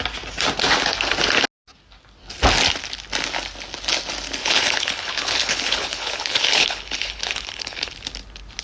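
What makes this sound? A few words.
packaging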